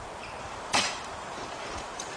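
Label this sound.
knock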